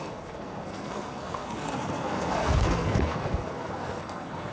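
Ocean surf washing steadily around a wading angler, with wind buffeting the microphone; two low thumps come close together about three seconds in.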